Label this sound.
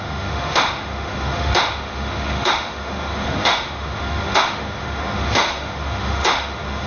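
metronome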